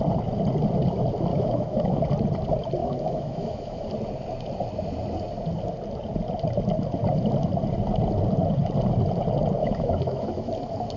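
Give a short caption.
Muffled underwater gurgling of scuba exhalation bubbles from a diver's regulator, heard through an underwater camera housing.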